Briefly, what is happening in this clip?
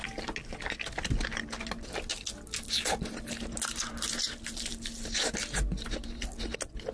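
Close-miked crunching and chewing of fried chicken drumsticks.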